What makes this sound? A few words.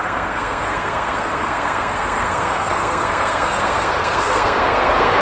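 train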